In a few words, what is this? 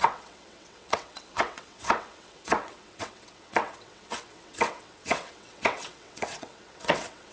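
knife chopping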